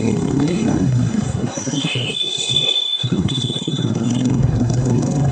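Sport motorcycle with a blue-tipped aftermarket exhaust, running loud at low road speed. Its low exhaust note drops out for a moment about two and a half seconds in.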